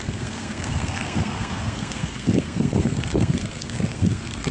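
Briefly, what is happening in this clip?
Wind buffeting the microphone over outdoor street ambience, with irregular low knocks and rumbles.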